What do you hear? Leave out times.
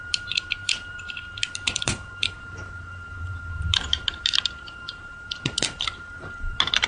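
Lego plastic bricks being handled and snapped together by hand: irregular sharp plastic clicks, coming in small clusters with short pauses between.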